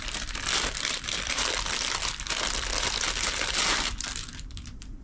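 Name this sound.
packaging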